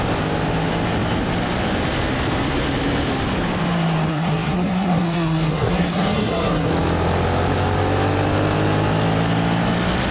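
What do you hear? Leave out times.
Rental kart engine heard from the driver's seat at racing speed, its pitch rising as it accelerates out of corners and falling as it brakes into the next, over and over.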